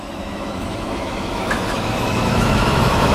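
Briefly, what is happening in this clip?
A run of light clicks and clinking knocks.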